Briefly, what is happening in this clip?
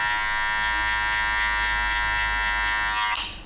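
Electric hair clippers buzzing steadily as they cut a fade.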